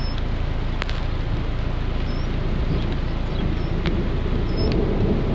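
Steady thunderstorm wind and rain noise, with a low rumble swelling past the middle and a few sharp ticks scattered through it.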